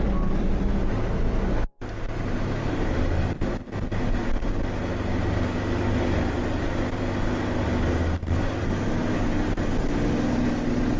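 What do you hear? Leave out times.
Four-wheel drive's engine running steadily at low speed, heard from inside the cabin, while crossing a flooded, rapid creek.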